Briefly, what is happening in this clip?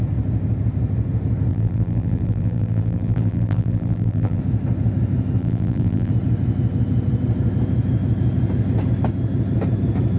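Class 56 locomotive's Ruston Paxman diesel engine under power as the train accelerates.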